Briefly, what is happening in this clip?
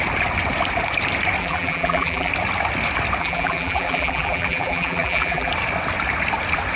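Water trickling and dripping down a wet rock face.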